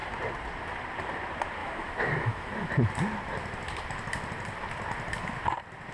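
Steady outdoor background hiss with faint distant voices and small clicks, then a single sharp crack near the end: an airsoft gun firing.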